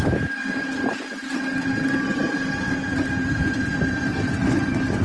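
Ride noise inside a moving motorised rickshaw: rattling and road rumble, with a steady whine held at one pitch that stops near the end.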